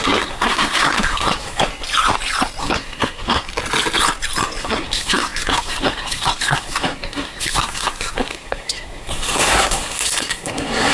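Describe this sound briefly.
Close-miked crunching of powdery frost ice being bitten and chewed: a dense, continuous crackle of packed frost breaking between the teeth.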